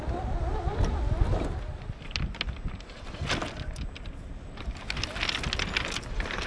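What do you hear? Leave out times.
Yikong YK4083 RC crawler driving over loose beach pebbles.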